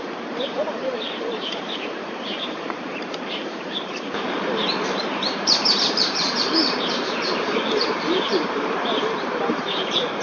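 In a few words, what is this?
songbird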